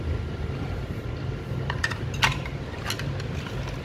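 Light plastic clicks and knocks as the empty battery shell of a 7.2 V Ryobi cordless drill is handled and pushed into the drill's handle, a few sharp clicks from about halfway through. A steady low hum runs underneath.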